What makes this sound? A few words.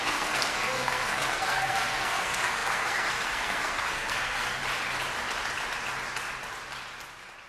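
audience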